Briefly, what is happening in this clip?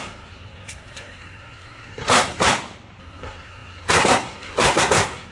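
Pistol shots from a 2011-pattern competition pistol fired mostly in quick pairs (double taps).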